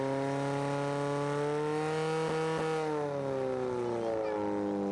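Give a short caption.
Portable fire pump's engine running hard.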